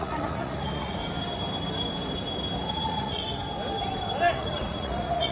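Busy pedestrian street ambience: indistinct voices of passers-by over general street noise, with a thin steady high-pitched tone that starts about half a second in. A brief, louder sharp sound stands out a little past halfway.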